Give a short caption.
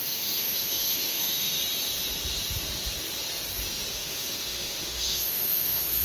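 Fish sizzling on a hot griddle, with a couple of sharp pops.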